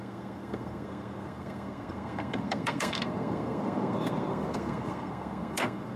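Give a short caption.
Plastic clicks and snaps as the black plastic cover on a Predator 670 V-twin engine is worked loose by hand.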